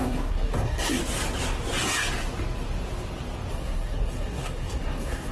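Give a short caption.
Hands handling a structured tote bag: soft rubbing and rustling.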